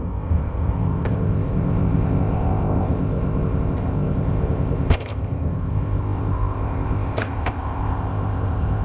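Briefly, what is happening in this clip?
Farm tractor engine running steadily while under way.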